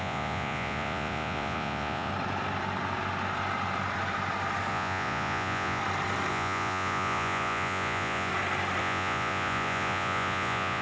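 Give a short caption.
Massey Ferguson 385 tractor's diesel engine running steadily under load, driving a wheat thresher, with the thresher's whirring mixed in. A steady whine runs through it, drifting slightly in pitch.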